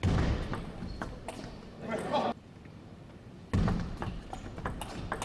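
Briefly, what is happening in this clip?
Table tennis rallies: the sharp clicks of the celluloid ball on bats and table, broken by three short bursts of crowd noise after points.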